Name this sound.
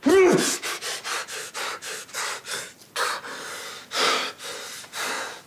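breathing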